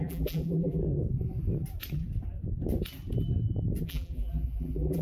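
Air rifles firing a rapid string of shots in a speed-shooting round: about ten sharp cracks, mostly in close pairs roughly a second apart, with a brief faint ringing after a couple of them as pellets strike steel knockdown targets.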